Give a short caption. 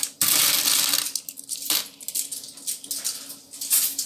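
A heap of small copper euro-cent coins being sifted and picked through by hand in an orange plastic tray: a continuous, irregular clinking and jingling of coins against each other and the tray.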